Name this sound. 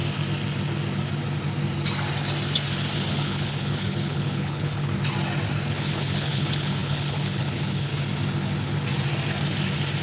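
deep frying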